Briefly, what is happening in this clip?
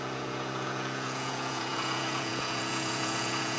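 Vertical milling machine running steadily.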